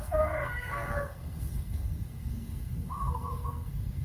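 A rooster crowing once, lasting just over a second. A short chirping call follows about three seconds in, over a low background rumble.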